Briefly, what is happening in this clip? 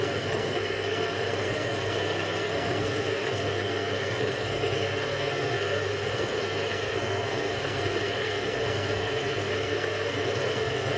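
Mini milling machine running steadily, a 7/32 in end mill turning in a plunge cut straight down into a Stuart S50 steam engine's cast iron cylinder casting to cut the steam passage recess. A steady mechanical hum with no breaks.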